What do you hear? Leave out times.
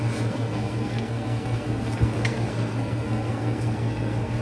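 A spoon stirring macaroni and cheese in a saucepan.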